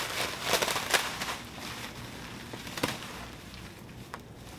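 Plastic wrapping crinkling and crackling as it is handled and pulled off a large boxed package, with a few sharp cracks in the first few seconds.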